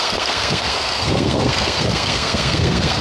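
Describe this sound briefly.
Small rocky mountain stream running over boulders in a steady rush of water.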